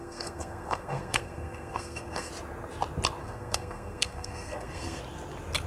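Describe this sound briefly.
Chewing and mouth sounds of a person eating rice and curry by hand: soft smacks with scattered sharp clicks.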